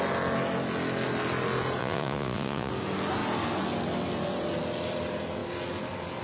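Engines of a pack of dirt-track stock cars racing around the oval, several running hard at once and overlapping, with the nearest cars passing close at the start.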